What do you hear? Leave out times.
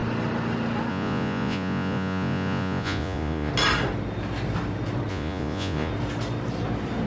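Inside a Fukuoka City Subway car on the Kūkō Line: a steady hum of the train's equipment with several held tones.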